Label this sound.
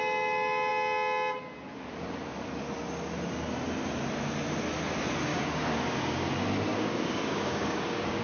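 bus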